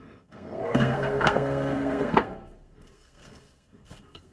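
Electric guillotine paper cutter making a cut through the head of a book block. Its drive hums steadily for about a second and a half, with clicks as it starts, and stops with a sharp click.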